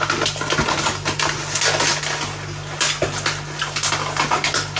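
Close-up chewing of crunchy, club-shaped spicy tomato crisps: rapid, irregular crunches.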